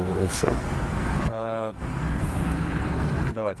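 Road traffic going by: a steady rushing noise with a low rumble.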